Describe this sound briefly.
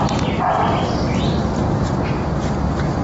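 Puppies almost six weeks old yapping in play.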